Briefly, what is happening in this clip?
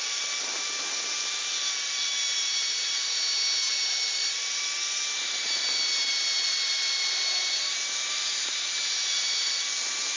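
Electric plunge router running at speed, its small pointed carving bit cutting a design into a hardwood board. A steady high whine with a slight waver in pitch as the bit works through the wood.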